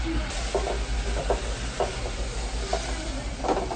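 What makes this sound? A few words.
frying pan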